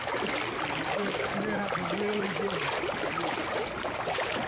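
River water flowing and splashing around the legs of anglers wading, with a man's voice calling out briefly in the first half.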